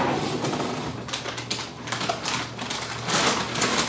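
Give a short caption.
Crinkly plastic frozen-food bags rustling and knocking as they are packed into a freezer.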